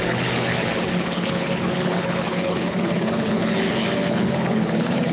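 Small two-bladed training helicopter running with its rotor turning, a steady engine and rotor drone.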